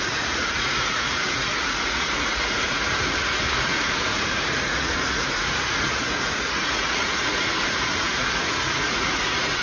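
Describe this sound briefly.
A Dyson Supersonic hair dryer running steadily while drying wet hair.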